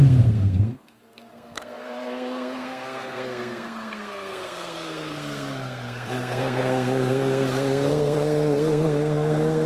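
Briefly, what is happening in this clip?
Peugeot hatchback race car's engine revving hard through the gears, its pitch climbing and falling with each shift and lift off the throttle.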